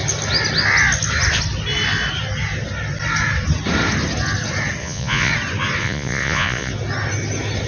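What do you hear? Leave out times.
Crows cawing repeatedly in bouts of harsh calls with short lulls between, over a steady low background rumble.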